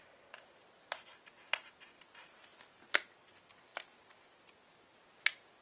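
Fingernails picking at the edge of a paper sticker to lift it off its backing: a scatter of short, sharp clicks, the loudest about two and a half seconds in.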